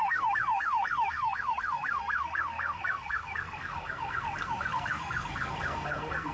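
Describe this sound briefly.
Vehicle siren sounding a fast yelp, its pitch sweeping up and down rapidly and without a break, over low traffic noise.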